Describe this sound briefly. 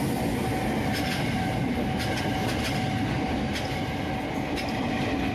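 KRL Commuter Line electric train passing close by.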